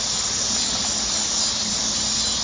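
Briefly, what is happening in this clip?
A steady chorus of insects chirring, with a low rumble underneath.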